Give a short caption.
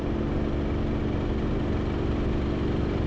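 Car engine hum and road noise heard from inside a moving car: a steady drone over a low rumble.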